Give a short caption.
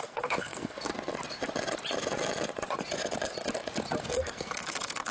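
Makita cordless trim router running at full speed with a steady high whine.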